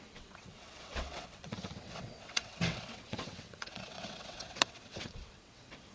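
Irregular clicks and knocks from a small homemade steering mechanism of aluminium brackets, bevel gears and a sliding shaft as it is worked, with a sharp click about two and a half seconds in and another near five seconds.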